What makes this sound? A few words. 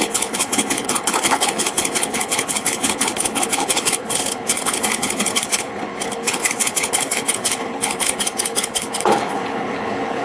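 knife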